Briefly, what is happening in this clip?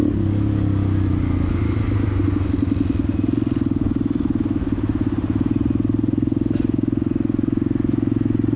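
KTM supermoto motorcycle engine running at low speed while filtering through slow traffic.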